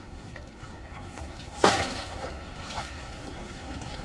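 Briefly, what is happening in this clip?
Seawater lapping and trickling among the concrete tetrapods of a breakwater.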